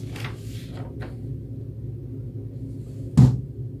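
A single loud thump about three and a half seconds in, over a steady low room hum, with faint rustling in the first second.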